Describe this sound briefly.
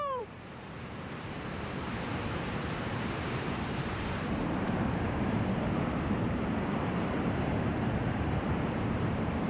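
Whitewater rapids rushing over rock ledges, a loud steady wash of water.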